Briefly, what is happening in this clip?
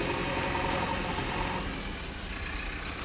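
An engine idling steadily, a low rumble with a noisy hiss over it.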